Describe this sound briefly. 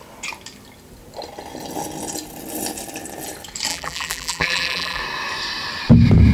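A drink being gulped and sipped from a glass, with small swallowing and liquid sounds.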